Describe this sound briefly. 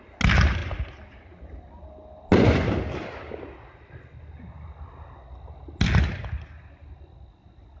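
Aerial firework shells bursting.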